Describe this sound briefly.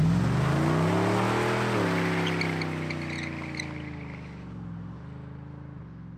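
Pickup truck engine revving hard in a burnout, its rear tires spinning and squealing on the asphalt.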